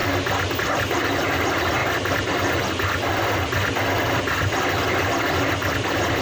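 Anycubic Kossel delta 3D printer printing: its stepper motors whir through short, quickly changing moves over a steady low hum.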